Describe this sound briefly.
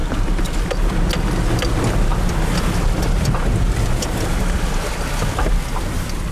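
Vehicle cabin rumble as the car drives through a flooded dirt road, with water sloshing under the wheels and a string of sharp knocks and rattles as it jolts over the ruts.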